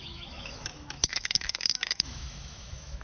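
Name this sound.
spray can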